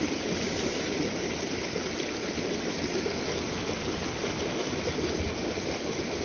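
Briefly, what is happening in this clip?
Small stream running over rocks in shallow riffles: a steady, even rush of water.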